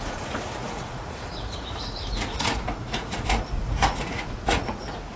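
A soffit panel being pushed up into its channel under a barn eave: a run of sharp, irregular clicks and knocks as the panel and trim are handled, the loudest near the end.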